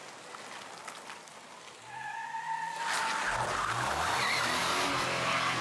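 A car: a tyre squeal about two seconds in, then the engine runs loud with its pitch shifting, as in hard driving.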